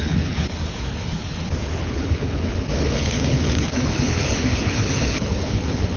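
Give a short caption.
Steady rushing of a waterfall.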